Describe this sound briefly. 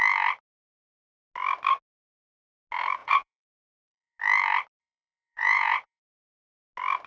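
A frog croaking over and over.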